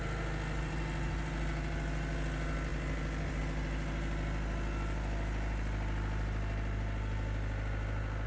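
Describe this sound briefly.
Tractor engine running steadily while working a rotary tiller.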